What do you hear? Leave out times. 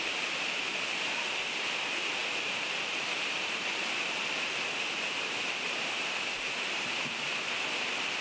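White water of the cave's stream rushing and cascading over rocks beside the walkway, in a steady, unbroken rush.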